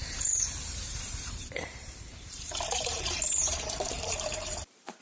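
Water swishing as ragi (finger millet) grains are washed by hand in an aluminium pot, then the washing water is poured off into another pot. The sound cuts off abruptly near the end.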